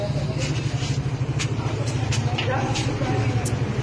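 A steady low rumble with faint, muffled voices and a few scattered clicks.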